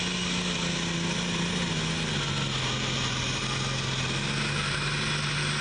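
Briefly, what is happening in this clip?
Turbocharged diesel limited prostock pulling tractor at full power under sled load. The engine note slowly drops as the load builds, with a high turbo whine above it.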